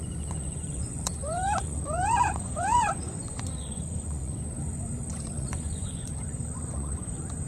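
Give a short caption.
Baby macaque crying.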